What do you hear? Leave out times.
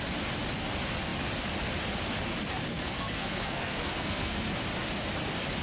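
Steady rushing roar of Niagara Falls and the churning river below it, unchanging throughout.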